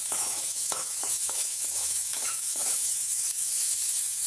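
Chopped onion, garlic, ginger and green chilli sizzling in hot oil in a kadhai as a metal spatula stirs and scrapes the pan, the tadka frying toward golden brown. The scraping strokes come several times in the first three seconds, then the sizzle goes on alone.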